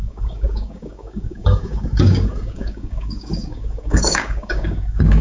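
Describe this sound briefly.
Scattered clicks and knocks as a computer power supply's circuit board and wiring are handled against its sheet-metal case and a rubber work mat.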